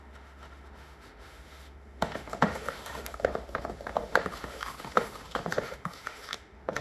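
Paint being stirred with a stick in a plastic paint bucket. After a quiet first two seconds there is irregular scraping and knocking of the stick against the bucket through thick paint clumpy with glitter.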